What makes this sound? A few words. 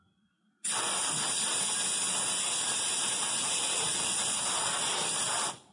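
spray nozzle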